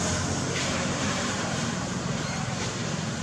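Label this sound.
engine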